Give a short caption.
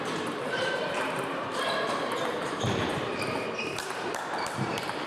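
Table tennis rally.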